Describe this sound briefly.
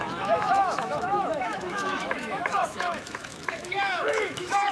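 People talking near the microphone, the words indistinct, in an open-air sports setting.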